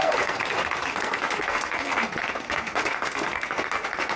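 Audience applauding, many hands clapping at once, thinning out gradually toward the end.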